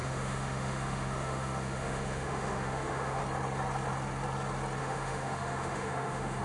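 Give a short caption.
Wacker Neuson remote-controlled trench roller's diesel engine running steadily as the roller drives over loose gravel.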